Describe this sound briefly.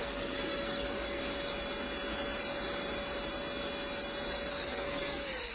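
Model jet turbine running at a steady high whine over the rush of its exhaust.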